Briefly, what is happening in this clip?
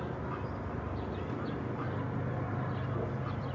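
Many small birds chirping in short calls over a steady low hum of distant traffic.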